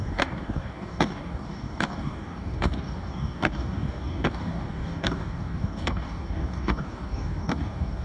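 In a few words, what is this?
marching beat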